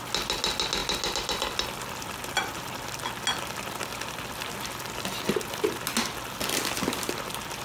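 Chicken and tomato gravy sizzling in a pot, with a quick run of about a dozen clicks of a utensil against the pot about half a second in as yogurt is stirred in, then a few scattered knocks.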